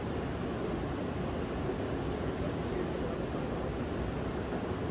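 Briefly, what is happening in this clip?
Waterfall rushing: a steady, unbroken wash of falling water, with the river running high after a storm.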